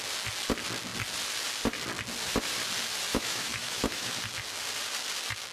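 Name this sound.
fireworks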